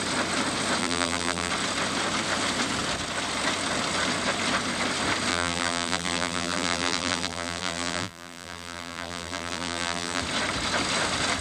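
Tractor-drawn grain binder at work in wheat: a tractor engine running steadily under the dense clatter of the binder's cutting and tying mechanism. About eight seconds in the sound drops away abruptly, then builds back up.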